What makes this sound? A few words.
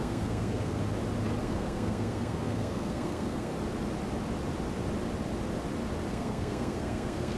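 room tone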